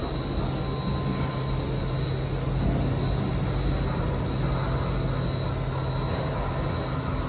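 Rotary dairy shed's milking plant running: a steady loud mechanical drone with a low hum and a thin, constant high whine. This is the noise reported in the shed, which the farmer guesses comes from the plant having been started on the wash setting instead of milk.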